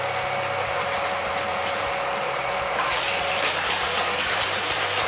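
Battery-powered booster motors of a Hot Wheels Corkscrew Crash track whirring steadily at a constant pitch. From about two and a half seconds in, toy cars clack through the boosters roughly three times a second.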